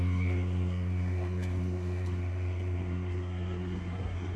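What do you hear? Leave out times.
Metrolink diesel locomotive's engine running with a steady low drone.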